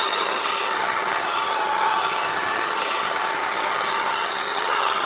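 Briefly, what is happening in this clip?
Electric sander running on a black walnut beam with a steady high whine.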